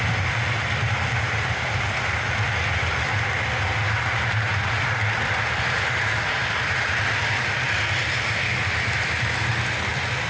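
Model freight train rolling past on the layout's track: a steady rushing noise of the cars' wheels on the rails over a low hum.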